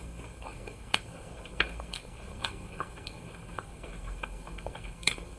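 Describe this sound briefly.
A person chewing food: faint, scattered mouth clicks and smacks.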